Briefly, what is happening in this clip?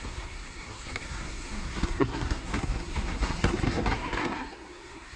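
Mountain bike descending a wet, rooty trail, heard from the rider's camera: a continuous rush and rumble of wind and tyres with irregular knocks and rattles from the bike over roots and drops.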